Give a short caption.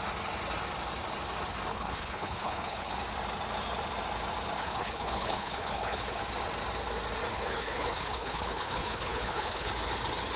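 Heavy truck's diesel engine running steadily at low speed while it slowly tows a trailer-mounted water well drilling rig.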